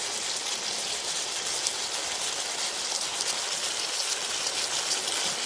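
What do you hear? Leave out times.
Chicken and tagliatelle stir fry sizzling in a wok: a steady hiss.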